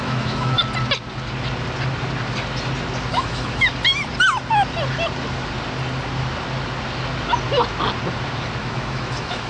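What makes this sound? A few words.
puppy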